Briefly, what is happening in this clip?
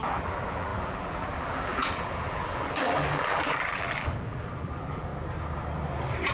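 Skateboard wheels rolling on concrete.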